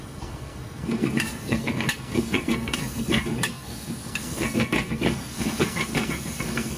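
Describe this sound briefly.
Sliced pork belly sizzling in a large wok while a metal ladle scrapes and clacks against the wok in spells of stir-frying, with quieter pauses between.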